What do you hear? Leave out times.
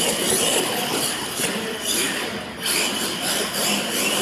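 Radio-controlled monster truck running over ramps on a concrete floor: a steady motor-and-gear whine with several sharp knocks and clatters as it lands and tumbles, over people talking in the background.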